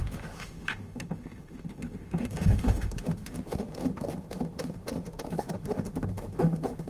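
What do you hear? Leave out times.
Plastic air admittance valve being screwed by hand onto a taped PVC fitting on a sink drain: fine scratchy clicks of the threads turning and the hand rubbing on the fitting.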